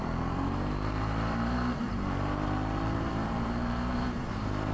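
Honda CB300R's 286cc single-cylinder four-stroke engine accelerating, its note rising in pitch, dropping about two seconds in as it shifts up a gear, rising again, and dropping once more near the end at the next upshift.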